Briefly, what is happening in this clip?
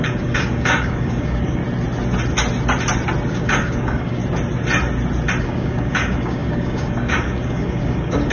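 Cat running around inside the perforated steel drum of a front-loading washing machine: irregular light knocks and clicks from its paws on the drum, over a steady low hum.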